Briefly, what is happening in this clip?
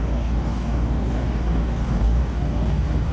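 Mitsubishi Pajero's engine pulling under load through deep mud.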